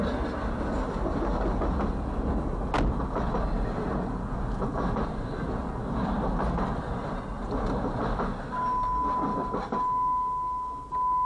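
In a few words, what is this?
freight train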